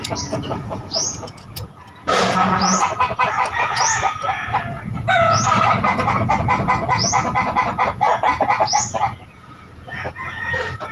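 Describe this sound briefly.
Chickens clucking.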